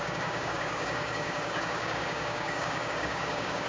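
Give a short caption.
Canadian Pacific diesel locomotive idling, a steady low rumble with a constant high whine over it.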